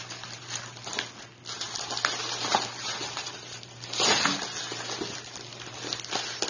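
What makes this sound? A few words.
plastic bag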